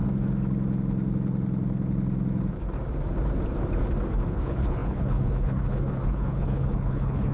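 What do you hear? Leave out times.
Tractor-trailer's diesel engine running steadily at highway speed, with road rumble, as heard inside the cab.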